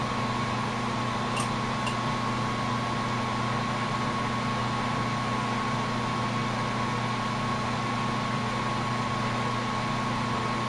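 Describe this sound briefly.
Lampworking bench torch burning with a steady hiss, over a constant low hum and a thin steady whine of running workshop equipment; a few faint ticks.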